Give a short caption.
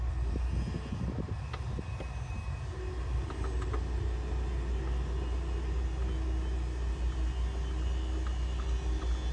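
Steady low vehicle rumble, with a wavering hum through most of it and a few faint clicks and knocks from hand tools loosening bolts behind a truck's dashboard.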